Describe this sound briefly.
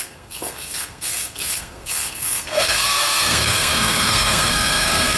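Aerosol spray-paint can hissing, first in several short spurts.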